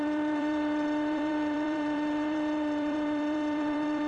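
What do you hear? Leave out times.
Model aircraft's motor and propeller heard from the onboard camera: a steady hum held at one unchanging pitch, over a haze of air rush.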